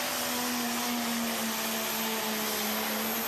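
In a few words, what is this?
tractor engine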